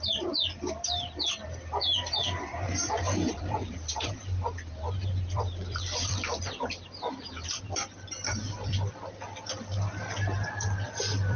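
Chickens clucking, with runs of quick high falling chirps in the first couple of seconds, over a low steady hum. About six seconds in, liquid is poured onto a plate of rice. Scattered soft clicks and squishes follow as fingers mix the rice.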